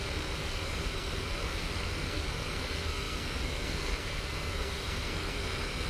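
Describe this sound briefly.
Steady rush of airflow over a glider's canopy in flight, heard inside the cockpit.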